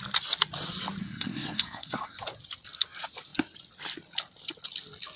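Close-up eating sounds: wet chewing and lip smacking with many sharp, irregular crunchy clicks as fried chicken and crisp papad are bitten and eaten by hand.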